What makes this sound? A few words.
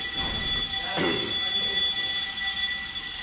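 fire alarm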